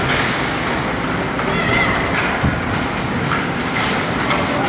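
Ice hockey game heard from the stands: a steady wash of skate blades on ice and arena crowd noise, with scattered sharp clicks of sticks and puck and a few shouting voices.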